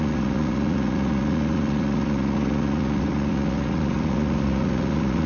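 An engine idling steadily with an even low hum, unchanging in pitch and level.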